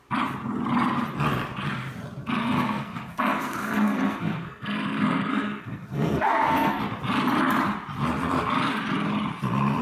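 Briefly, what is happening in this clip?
Dogs growling steadily in play during a tug of war over a rope toy, a French bulldog and a Bichon Frise.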